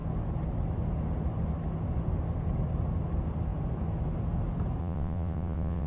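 Steady low road and engine rumble of a car driving at road speed while towing a caravan.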